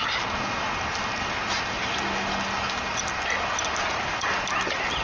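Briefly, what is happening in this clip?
Small dogs playing together, giving short yips and barks.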